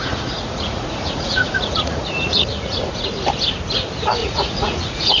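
Farmyard birds calling: many short high chirps scattered throughout, with a few brief lower calls among them.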